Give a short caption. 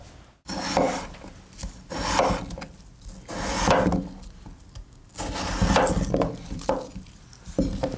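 Peeled potato chunks knocking as they are handled and dropped into a pot, a run of separate knocks and rustles.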